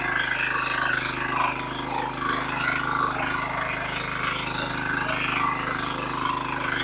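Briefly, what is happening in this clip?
Diesel engine of a walk-behind power weeder running steadily at a constant speed under load while its rotary tines churn through the soil.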